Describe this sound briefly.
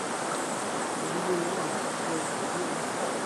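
Steady, even rush of running water, with no distinct events.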